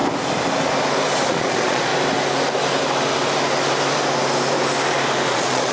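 Forrest Manufacturing Model 236 vertical-blade bandsaw running, a steady loud motor hum and blade whir.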